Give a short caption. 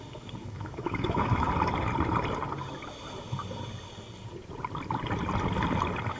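Scuba diver's regulator breathing heard underwater.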